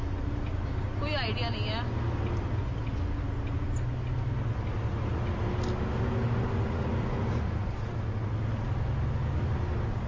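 Steady low drone of a semi-truck's diesel engine and road noise, heard from inside the cab while driving.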